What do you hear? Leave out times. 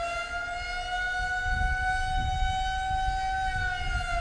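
Federal Signal 2001-130 outdoor warning siren sounding the attack signal.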